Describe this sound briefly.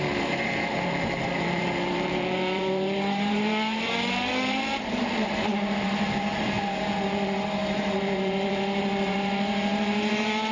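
Turbocharged 2.3-litre five-cylinder engine of a 1981 Audi Urquattro race car at full racing speed, heard from inside the cockpit, its pitch climbing, holding and dropping through the gears.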